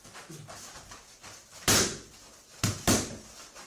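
Strikes landing on handheld striking mitts, four sharp slaps: one about two seconds in, a quick pair near three seconds, and one at the very end.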